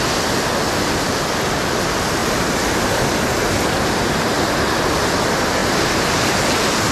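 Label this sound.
ocean waves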